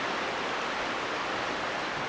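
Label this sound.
hand saw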